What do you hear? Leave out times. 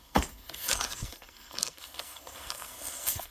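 Scattered knocks and rustles of a handheld phone camera being moved about while the person filming walks.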